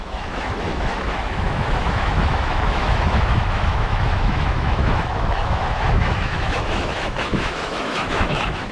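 Rushing, scraping hiss of a climber glissading seated down a steep snow couloir, with wind buffeting the microphone. It swells about midway through and eases toward the end.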